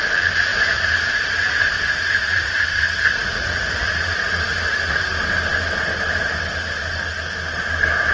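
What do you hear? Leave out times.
Riding a chairlift.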